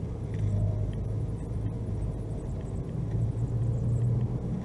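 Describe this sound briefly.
Steady engine and road rumble of a car driving at speed on a highway, heard from inside the cabin.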